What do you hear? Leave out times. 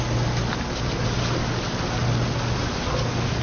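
Steady street-market background din with a constant low hum underneath and a few faint clicks.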